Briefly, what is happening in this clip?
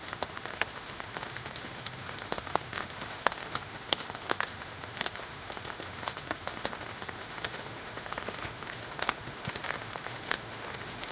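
Steady rain falling in a forest, with many sharp, close drops striking amid the even hiss of the rainfall.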